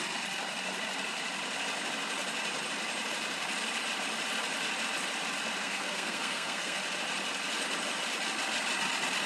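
Dillon CV-500 vibratory tumbler driving a bucket brass sorter, with a steady, dense metallic rattle of .45, .40 and 9mm brass cases shaking on the sorting grate. It shuts off abruptly right at the end.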